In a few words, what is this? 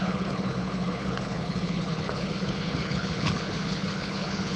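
engine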